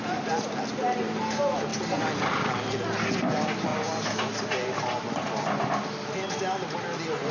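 A filly's hooves stepping on dirt and gravel, a few soft irregular steps with one sharper knock a little before three and a half seconds in.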